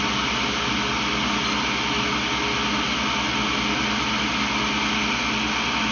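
Tool and cutter grinder running steadily just after start-up: the motor and grinding-wheel spindle give a constant hum with a fine, even low throb. To the owner it sounds good.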